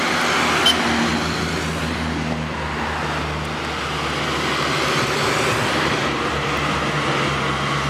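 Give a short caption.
A procession of old Eastern-bloc cars and motorcycles passing.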